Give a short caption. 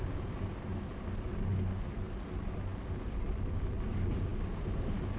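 Steady low rumble of a bicycle ride over sidewalk paving: wind on the action camera's microphone mixed with tyre and frame vibration.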